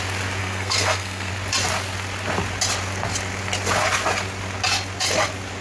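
A metal spatula scrapes and clinks against an aluminium pan as cooked macaroni with vegetables and chicken is stirred and tossed, in short irregular strokes roughly once or twice a second. A steady low hum runs underneath.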